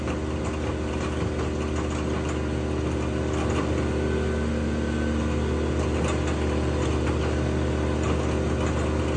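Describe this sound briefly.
Diesel engines running steadily.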